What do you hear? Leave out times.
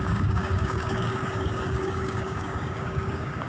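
Open-air countryside ambience.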